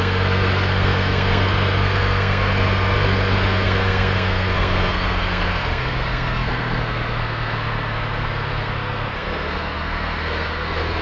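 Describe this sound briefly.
Honda Click i scooter's single-cylinder engine running under way.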